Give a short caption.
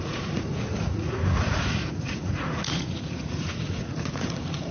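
Hands crushing and crumbling a clump of dry red dirt: grainy crunches as it breaks.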